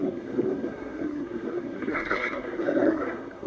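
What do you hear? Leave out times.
Toilet flushing.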